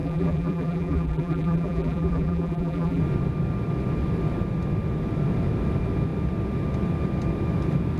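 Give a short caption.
Steady cabin noise of a jet airliner in flight, heard from a window seat over the wing: a constant low rumble of engines and airflow with a steady high whine on top.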